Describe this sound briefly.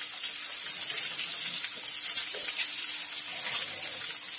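Boiled eggs sizzling in shallow oil in a nonstick frying pan, with a steady high hiss and a few sharp knocks of a cooking utensil against the pan as they are turned.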